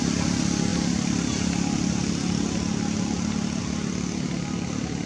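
A motorbike engine running steadily with an even hum, slowly getting quieter.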